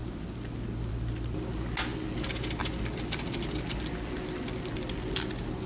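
Thick sponge-cake batter pouring in a stream into a paper-lined metal cake mould, with soft wet patters and small ticks over a steady low hum. A single sharp click comes about one and a half seconds in.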